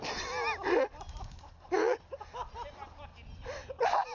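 Players whooping and laughing in wordless, wavering cries, with a quick run of sharp clicks about one and a half seconds in.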